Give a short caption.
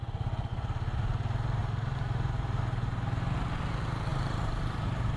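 Motorcycle engine running at a steady cruising speed while riding.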